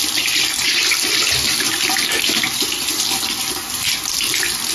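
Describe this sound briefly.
Bathroom tap running into a ceramic washbasin, the water splashing over hands held under the stream.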